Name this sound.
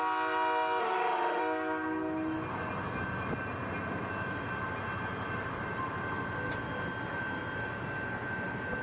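train horn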